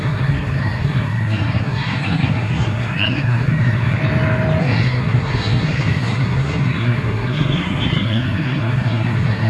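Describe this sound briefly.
Outdoor park ambience: small birds chirping here and there over a steady low rumble.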